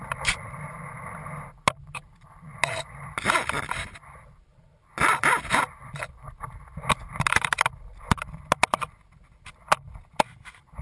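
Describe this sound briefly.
Wind buffeting the microphone of a camera mounted high on a small sailboat's mast, in gusts, with frequent sharp clicks, knocks and rattles from the mount and rigging.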